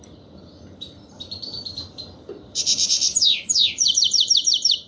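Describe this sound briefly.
Caged black-headed European goldfinch calling its 'chir chir': a soft twitter.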